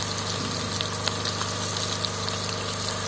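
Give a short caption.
Food frying in hot oil in a pan: a steady sizzle with scattered crackles and pops.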